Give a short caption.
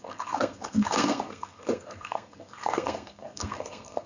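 Pit bull eating raw meat close to a microphone: wet chewing, biting and lip-smacking in quick, irregular clicks and squelches.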